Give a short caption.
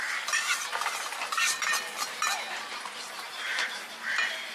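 Irregular clinks and rattles of metal utensils against cookware, some with a brief ring.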